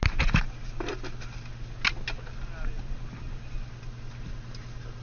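The party boat's motor running with a steady low hum, under faint voices on deck. A few knocks sound right at the start and one sharp click about two seconds in, as the fish and rod are handled.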